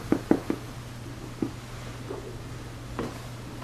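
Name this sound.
sieve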